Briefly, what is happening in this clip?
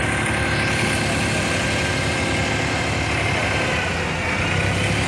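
Boat engine of an abra (Dubai Creek water taxi) running steadily.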